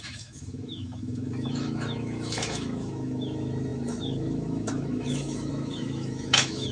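Pigeons cooing in low, repeated phrases, with small birds giving short chirps over them. A few sharp clicks, the loudest near the end.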